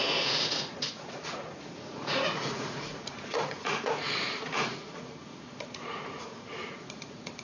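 Soft breathing and sniffing close to the microphone, with a few sharp clicks around the middle, as of something being handled on a desk.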